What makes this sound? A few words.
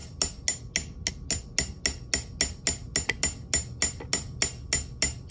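hammer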